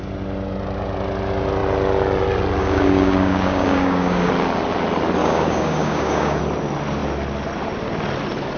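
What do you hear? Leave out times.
Eurocopter Tigre attack helicopter flying a display: rotor chop with a high twin-turboshaft whine.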